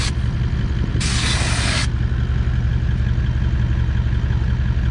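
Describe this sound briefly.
Car engine running steadily with a low, even rumble.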